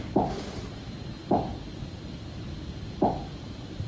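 Three light taps of a finger on an interactive touchscreen board, each a short hollow knock, spaced a second or more apart.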